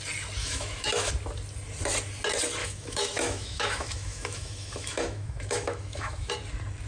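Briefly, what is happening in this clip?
A metal spoon stirring chunks of meat frying in a stainless steel pot, clinking and scraping against the pot over a steady sizzle.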